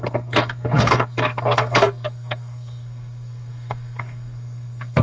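Plastic clatter and scraping as a Big Shot die-cutting machine's multipurpose platform and embossing-folder sandwich are handled and taken out after embossing. A quick run of knocks comes in the first two seconds, a couple of faint ticks follow, and two sharp clicks come near the end, over a steady low hum.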